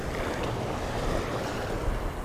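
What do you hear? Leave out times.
Small waves washing in the shallow surf, with wind buffeting the microphone.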